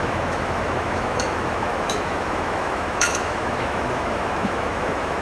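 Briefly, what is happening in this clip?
Steady outdoor background hiss with a few short, sharp ticks scattered through it.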